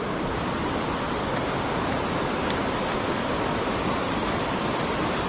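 Shallow river rushing over rocks and small rapids: a steady rush of water.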